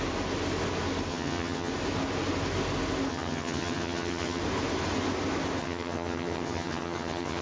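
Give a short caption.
Passenger ferry's engine running steadily under way, a constant low drone with steady hum tones and an even hiss over it.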